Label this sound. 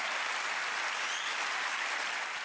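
audience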